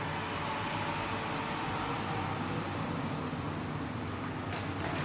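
Steady hum of a demolition excavator's diesel engine running, mixed with passing street traffic and the hiss of steady rain on wet pavement.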